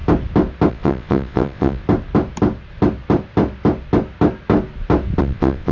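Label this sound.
hammer tapping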